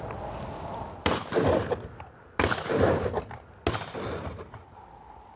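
Three shotgun shots fired at ducks in flight, about a second and a quarter apart, each with an echo trailing off after it.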